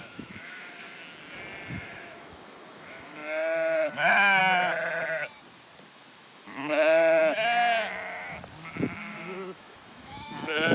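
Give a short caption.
Sheep bleating over and over, several quavering calls overlapping.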